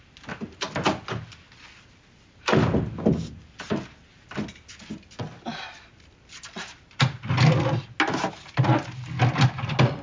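A room door opening, then knocks and thunks of things being handled on a wooden dresser and a drawer being pulled open.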